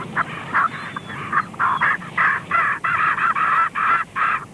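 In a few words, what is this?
seabird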